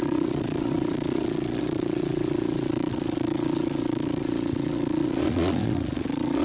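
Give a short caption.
Motorcycle engine running at a steady speed, heard from the bike while riding along a rocky riverbed.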